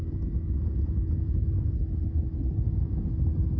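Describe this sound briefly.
Boat under way at speed: the steady low rumble of its outboard motor running, mixed with wind and water rushing past, with a thin steady tone running through it.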